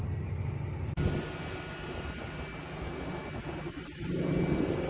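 Tractor's diesel engine running with a steady drone, the sound changing about a second in as the scene shifts from the cab to beside the tractor, and the low hum growing louder near the end.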